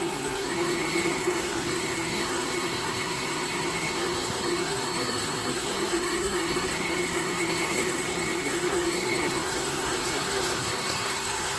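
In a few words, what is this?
vacuum motor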